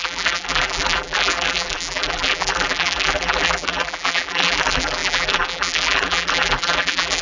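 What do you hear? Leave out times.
Crinkling, rustling noise full of irregular sharp crackles, with no tune or steady beat.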